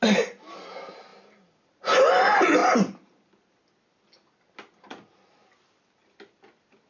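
A man clears his throat and coughs, loudest about one and a half seconds in. Then come a few light plastic clicks and taps as a hand works the top of a Nescafé Dolce Gusto Jovia capsule coffee machine.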